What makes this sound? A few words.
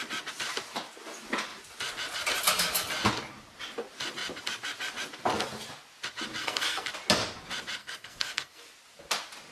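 camera lens motor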